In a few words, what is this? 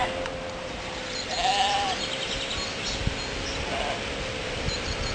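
sheep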